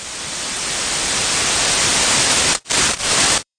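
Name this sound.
static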